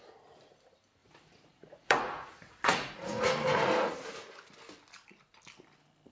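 A sharp knock about two seconds in, a glass set down on a wooden table. It is followed by a man's loud, drawn-out groan, the strain of having just finished a huge portion of very spicy food.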